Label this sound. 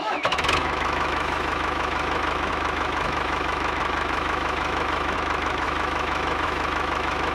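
tractor engine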